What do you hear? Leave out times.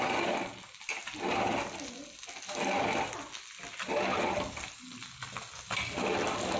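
Rava-coated small fish shallow-frying in oil on a flat pan, sizzling with a steady high hiss.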